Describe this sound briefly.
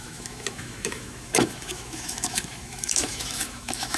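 Red plastic cap and tamper seal on a metal Motul 300V oil tin being picked at and torn open by hand: scattered sharp clicks and crackles.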